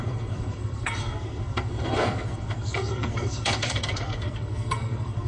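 Light clicks and taps as baked cookies are lifted off a metal baking sheet and handled over a ceramic bowl, with a brief scrape about one and a half seconds in, over a steady low hum.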